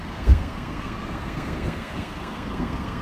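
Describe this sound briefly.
Steady low engine and road rumble of an old London black taxi heard from inside the cab.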